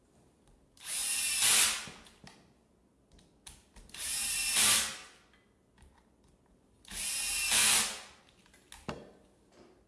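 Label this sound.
cordless drill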